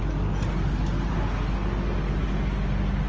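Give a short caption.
Highway traffic.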